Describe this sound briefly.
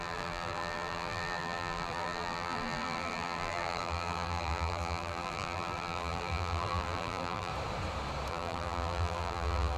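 Tram running along its track, heard from inside the driver's cab.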